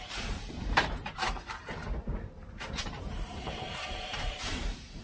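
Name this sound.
steam locomotive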